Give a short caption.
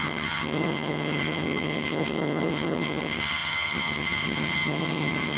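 F-15E Strike Eagle's twin F100 turbofan engines running as the jet rolls along the runway.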